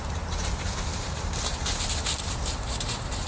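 Dogs running through a carpet of dry fallen leaves: an irregular patter of leaf crunching and rustling under their paws.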